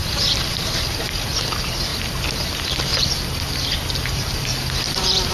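Flies buzzing in a low steady drone, with scattered small clicks and taps from box turtles feeding on a plastic tray.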